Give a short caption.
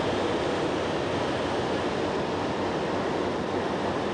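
Diesel locomotive running steadily, a loud, constant noise that does not rise or fall.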